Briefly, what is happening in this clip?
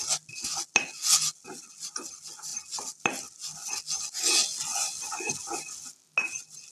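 Pestle grinding powdered ammonium chloride (noshadar) in a mortar.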